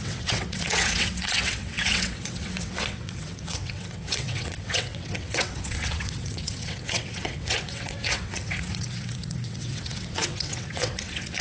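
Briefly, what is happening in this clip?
Hands squishing and kneading clear slime packed with small beads and plastic pieces: irregular sticky clicks, pops and crackles, with a few louder snaps.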